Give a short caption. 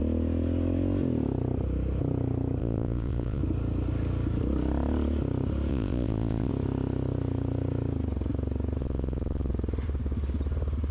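ATV engine running on the trail.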